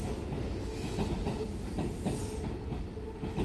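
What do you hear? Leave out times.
Keikyu 1500-series electric train pulling away from the platform.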